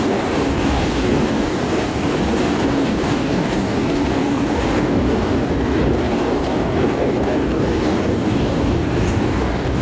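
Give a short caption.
Freight train of autorack cars rolling past close by: a steady loud rumble and rattle of wheels on rail with rhythmic clickety-clack over the joints.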